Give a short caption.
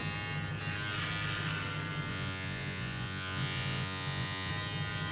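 Electric pet hair clippers running with a faint, steady buzz as they shear through a Persian cat's long white fur.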